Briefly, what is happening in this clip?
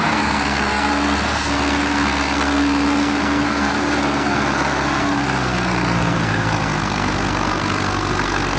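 Tractor diesel engine running under load in deep mud, its pitch rising and falling with the revs.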